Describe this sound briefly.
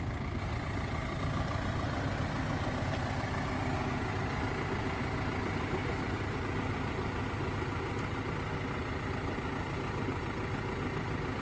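John Deere 6125R tractor's diesel engine idling steadily.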